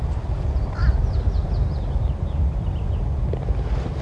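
Outdoor ambience with a steady low wind rumble, over which a bird calls faintly in a quick series of short falling notes during the first half.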